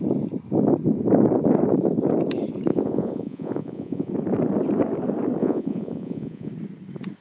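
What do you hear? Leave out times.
Wind buffeting the camera microphone.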